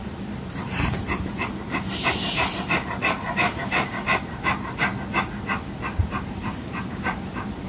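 Tabby cat grooming itself: faint, rhythmic licking, about three to four licks a second, starting about a second in and tailing off near the end.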